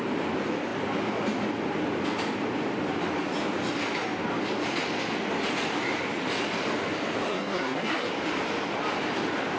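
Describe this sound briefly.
R-160 subway car running steadily through a tunnel, heard from inside the car: an even rumble of wheels on rail, with scattered clicks as the wheels pass over the track.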